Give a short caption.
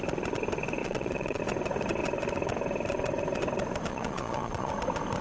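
Paramotor trike engine running steadily at reduced power.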